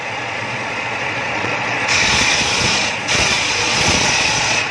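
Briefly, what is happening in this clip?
Bench-mounted circular saw ripping boards lengthwise.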